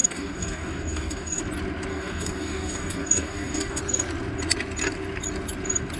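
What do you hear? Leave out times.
Steady ride noise from a moving bike: low wind and road rumble.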